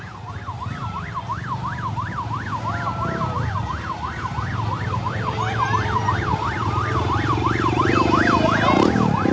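A vehicle siren in yelp mode, rapidly sweeping up and down about three times a second, over the low rumble of vehicle engines. It gets steadily louder as the motorcade comes closer.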